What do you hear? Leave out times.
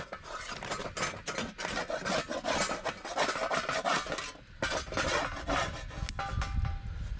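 Metal dishes and utensils clinking and scraping: a couple of separate knocks.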